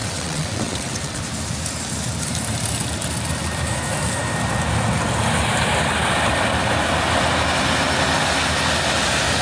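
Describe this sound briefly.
A combine harvester and a tractor-drawn grain cart working side by side in a corn field: a loud, steady mix of diesel engine and machinery noise, heard close.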